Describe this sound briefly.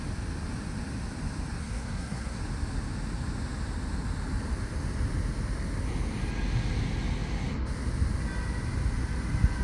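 Fountain water jets, a tall central spout and a ring of smaller ones, splashing steadily into the basin as a constant rushing hiss, with road traffic underneath.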